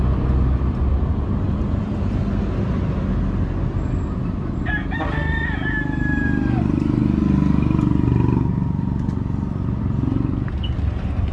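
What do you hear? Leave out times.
Steady low rumble of road traffic.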